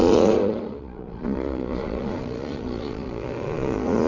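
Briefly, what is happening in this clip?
Truck engine revved again and again.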